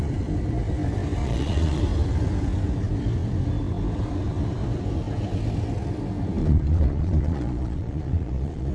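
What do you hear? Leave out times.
Steady low rumble of a road vehicle's engine and tyres in motion.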